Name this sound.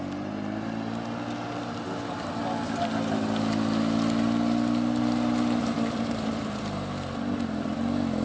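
car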